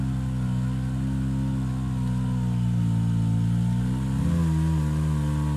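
Side-by-side UTV's engine running steadily under load as its front winch drags it out of a mud hole, with a short rise and fall in engine pitch about four seconds in as the wheels spin in the mud.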